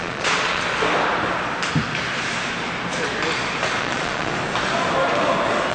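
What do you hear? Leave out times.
Ice hockey play in a large indoor arena.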